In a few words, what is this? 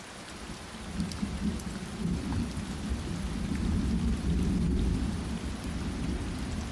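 thunderstorm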